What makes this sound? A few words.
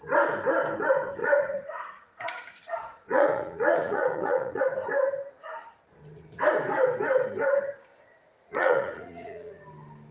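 dog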